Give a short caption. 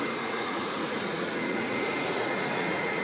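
Kirby G5 upright vacuum running steadily with a high whine. Its motor is one the owner says is getting weak and lacks power.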